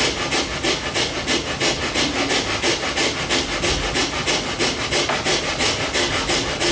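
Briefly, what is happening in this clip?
Breath of fire (kapalabhati).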